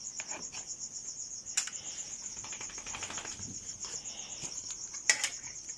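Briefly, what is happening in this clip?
Crickets chirping steadily in a continuous high trill. Four sharp clinks of a metal spoon against the pot and bowl cut through it.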